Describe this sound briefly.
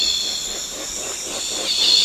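Congo Basin rainforest insect chorus.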